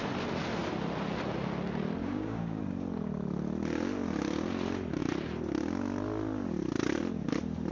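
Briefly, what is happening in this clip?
Dirt bike engine under constant throttle changes, its pitch climbing and dropping again and again, with frequent short knocks and clicks over it.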